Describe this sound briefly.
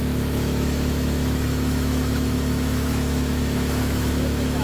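Speedboat engine running steadily at cruising speed, a constant low drone, with water rushing along the hull.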